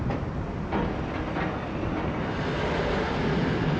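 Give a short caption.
Steady outdoor din of a large construction site and city traffic heard from high above.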